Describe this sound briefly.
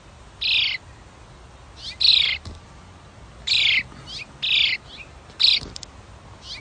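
House sparrow chirping: short single chirps that fall in pitch.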